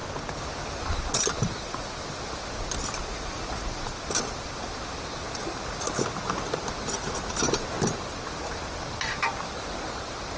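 Scattered light clicks, taps and rustles of hands handling food and packaging while preparing a sausage on a bun, with a sharp tap about eight seconds in.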